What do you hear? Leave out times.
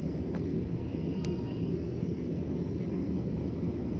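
Airliner cabin noise during the climb after takeoff: the steady low rumble of the engines and airflow heard from inside the cabin at a window seat.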